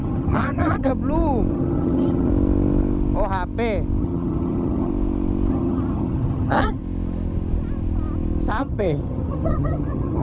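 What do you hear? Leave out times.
Yamaha WR155R's single-cylinder engine running steadily at cruising speed.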